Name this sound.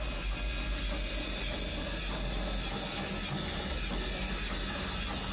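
rotisserie motor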